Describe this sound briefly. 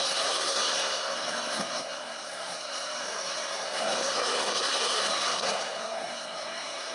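WINDA P3212 'Eruption', a 1.4G consumer fountain firework, spraying sparks with a steady rushing hiss that surges and fades several times as the fountain grows taller and dies back.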